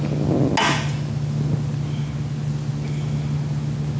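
A steady low hum with a single sharp knock just under a second in.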